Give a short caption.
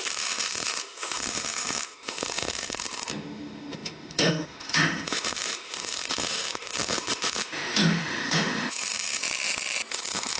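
MIG welder laying stitch welds along the seams of thin sheet steel.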